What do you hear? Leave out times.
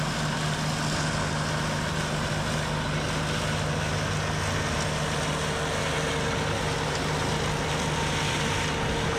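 Irus Deltrak 2.5 tracked slope mower running steadily while its flail mulcher cuts tall grass.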